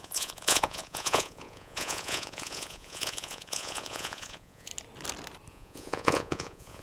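Clear plastic bag crinkling and rustling in irregular bursts as a packet of plastic water-level indicators is handled and pulled open, with a few sharper knocks near the end as hard plastic tubes are moved in a cardboard box.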